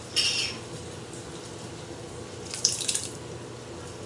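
Home-canned salsa being emptied from a glass jar into a stockpot of chili: two short wet sloshing sounds, about half a second in and again near three seconds, over a steady low hum.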